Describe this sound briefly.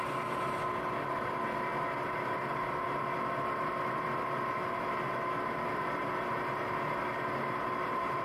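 ProtoTRAK CNC mill running its spindle and end mill inside a small block Ford block's crankcase, in the program that notches the block for stroker crankshaft clearance. A steady whine made of several tones.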